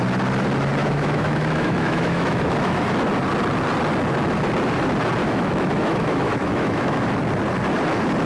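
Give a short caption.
Motorcycle engines running as a group of bikes rides along, heard from one of the moving bikes, with the engine note rising and falling several times as the riders accelerate and change speed. Wind rushes over the microphone throughout.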